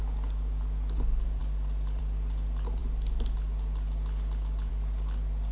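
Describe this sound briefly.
Scattered, irregular clicks of a computer mouse and keyboard over a steady low electrical hum.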